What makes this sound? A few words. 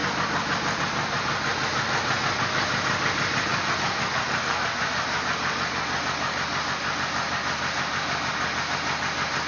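motorcycle engine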